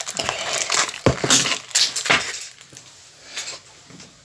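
Hands handling a small toy doll and its plastic packaging: a quick run of sharp clicks and knocks in the first couple of seconds, then softer scattered ticks and rustles.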